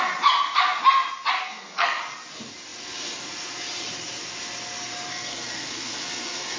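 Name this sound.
dog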